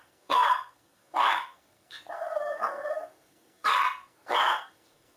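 A Boston Terrier barking: three sharp barks, a rough growl lasting about a second, then two more barks.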